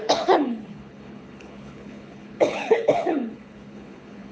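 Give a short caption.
A woman coughing into her fist: two short fits of several coughs each.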